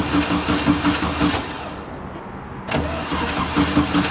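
The starter cranks the 1963 Karmann Ghia's VW 1600 air-cooled flat-four in two tries with a short pause between, and the engine does not catch. It is popping back through the carburetor, which the mechanic takes as a sign that the ignition timing is off.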